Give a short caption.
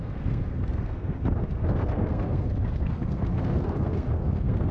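Loud wind buffeting on an action camera's microphone as a mountain bike descends a trail at speed, with the rumble of tyres over the ground and frequent knocks and rattles from the bike.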